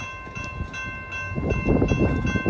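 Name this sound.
wind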